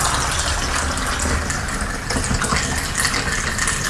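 Water pouring in a thin, steady stream from a glass measuring jug through a plastic funnel into a plastic bottle, a faint trickling splash.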